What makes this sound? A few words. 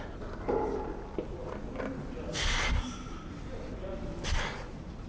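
breathing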